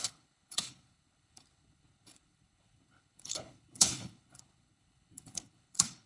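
Scattered faint taps and clicks at irregular intervals, the loudest about four seconds in, from a tame thrush nightingale hopping and pecking on the newspaper floor and wire bars of its cage.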